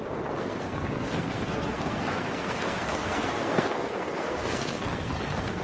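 Steady rushing noise aboard a moving small boat: wind on the microphone mixed with water washing past the hull.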